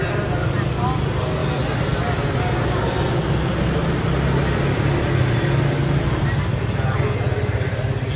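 Street market ambience: people talking nearby over a steady low motor hum.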